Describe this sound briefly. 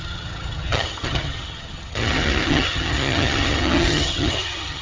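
Four-stroke Kawasaki KX450 dirt bike engine under hard throttle, accelerating.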